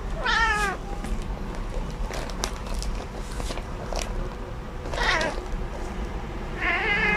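Tabby cat giving three short meows with a wavering pitch, the last one the longest, while watching a fly it wants to catch.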